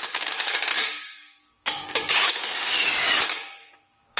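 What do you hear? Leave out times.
Cordless impact wrench spinning sleeve nuts down onto the studs of an aluminium truck wheel, in about nine short bursts with short gaps. Each burst has a hammering rattle and a whine that rises and falls as the tool speeds up and slows.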